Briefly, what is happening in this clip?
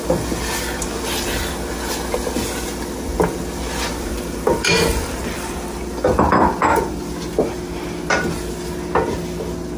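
Cooking utensil knocking and clinking against a pot during stirring. There are scattered sharp clinks.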